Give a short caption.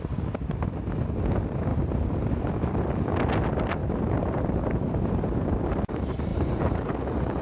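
Wind rushing and buffeting over the microphone of a phone filming from a moving car, with car and road noise underneath; loud and steady throughout.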